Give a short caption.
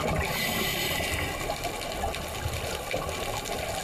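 Scuba regulator breathing heard underwater.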